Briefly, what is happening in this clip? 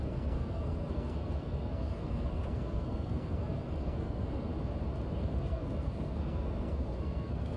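Cabin noise inside an Embraer ERJ-145 regional jet landing: a steady low rumble of airflow and its rear-mounted Rolls-Royce AE 3007 turbofans.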